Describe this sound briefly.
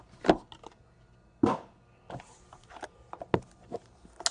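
Cardboard trading-card boxes being cut open and handled: scattered sharp clicks and knocks as boxes are set down and stacked on the table mat, with a few short scraping, tearing sounds from the cutter and packaging.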